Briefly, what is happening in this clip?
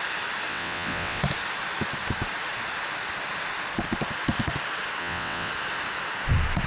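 Typing on a computer keyboard: sharp key clicks in several quick runs with pauses between, over a steady faint hiss.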